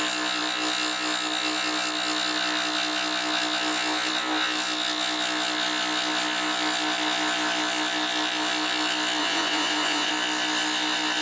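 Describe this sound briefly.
Scroll saw running steadily, its fine reciprocating blade cutting thick Baltic birch plywood.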